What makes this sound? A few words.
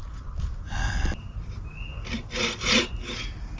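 hand saw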